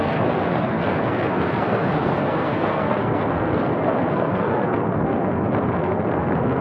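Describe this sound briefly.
Steady wind rushing over the microphone of a camera mounted on a moving car.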